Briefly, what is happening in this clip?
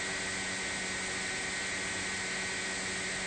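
Motor and propeller of a radio-controlled flying wing running steadily in flight, heard close up from on board: a steady hum and a high whine over loud rushing noise.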